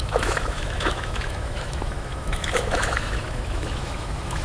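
Steady low wind rumble on the microphone, with a few scattered light clicks and rustles.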